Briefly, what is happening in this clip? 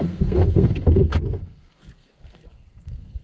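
Irregular knocks and bumps from a plastic sit-in kayak and the angler's gear as he shifts about and handles things in the boat.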